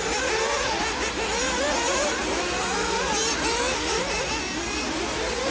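Several radio-controlled off-road racing buggies running a race on a dirt track, their motors revving up and down in many overlapping rising and falling pitches.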